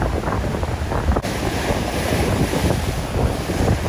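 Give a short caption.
Heavy storm surf breaking and churning, with strong wind gusting across the microphone in a dense, continuous roar.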